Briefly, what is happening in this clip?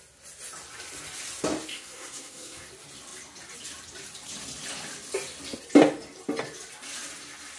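Sugar poured in a steady hissing stream from a plastic container onto a heap of steamed vermicelli.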